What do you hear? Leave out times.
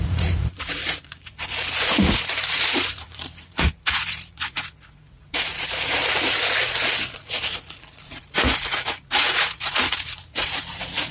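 Clear plastic polybags crinkling and rustling as packaged clothing is handled, in stretches with short pauses, punctuated by several sharp taps and thuds.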